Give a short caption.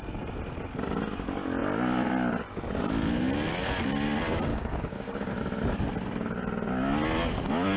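2017 Husqvarna TE250 two-stroke enduro motorcycle engine under way, its revs rising and dropping back over and over as the throttle is worked, heard from the rider's helmet.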